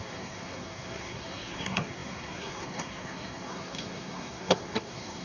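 Spatula stirring thick, buttery curry gravy in a pan, with a few sharp taps of the spatula on the pan over a steady background noise; the loudest are two taps close together near the end.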